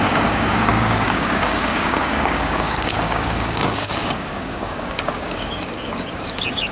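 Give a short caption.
A vehicle engine running steadily.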